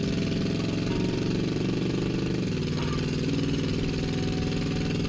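AMC 327 V8 engine of a 1965 Rambler Marlin running steadily under way, its exhaust note stepping down in pitch a little under two and a half seconds in.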